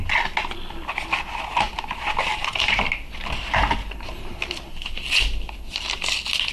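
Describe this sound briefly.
Small plastic dropper bottles from a Vallejo paint set and their cardboard box and paper leaflet being handled on a table: irregular clicks and knocks as bottles are set down, with crinkling and rustling of the packaging.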